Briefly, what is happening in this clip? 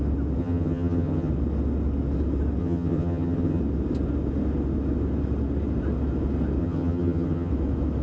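Steady low rumble of an Airbus A320's jet engines and rushing air, heard from inside the cabin at a window seat as the airliner climbs after takeoff.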